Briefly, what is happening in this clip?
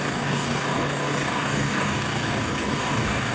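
JCB 3CX Sitemaster backhoe loader's diesel engine idling steadily.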